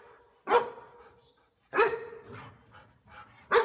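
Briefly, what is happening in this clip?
A dog barking over and over: sharp barks in quick runs of several at a time, with short pauses between the runs.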